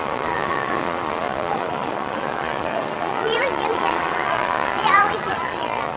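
Steel spinning roller coaster's train running along its track, with voices of people around it.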